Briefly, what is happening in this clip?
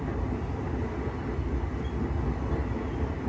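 JR East E233-0 series electric train running on jointed rail, heard inside the car: a steady running rumble with the wheels clacking over rail joints now and then.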